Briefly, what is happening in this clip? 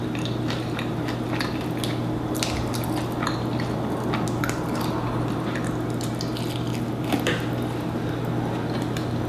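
Close-up eating of sauced chicken wings: wet, squishy chewing and biting, with many small lip and mouth clicks, over a steady low hum.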